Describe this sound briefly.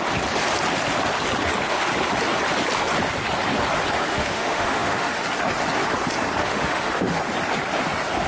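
Wind buffeting the microphone over choppy open sea, with water splashing and lapping steadily; the sharper splashes come from swimmers' arm strokes.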